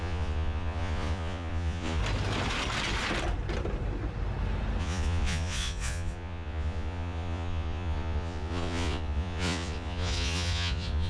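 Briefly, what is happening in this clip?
Scrap metal clattering and scraping as it is pulled loose from a tangled pile, in three noisy bursts, over a steady low engine hum.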